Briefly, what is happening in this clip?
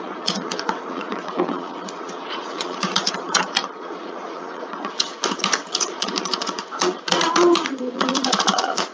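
Typing on a computer keyboard: quick irregular runs of keystroke clicks, broken by short pauses.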